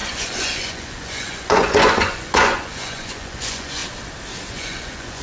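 Large old steel hardy-mount tin shears being handled and opened, metal clinking and scraping, with a cluster of sharp clanks about one and a half seconds in and one more just after.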